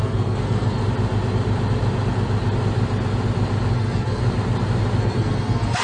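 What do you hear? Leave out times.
Heavy truck diesel engines running steadily.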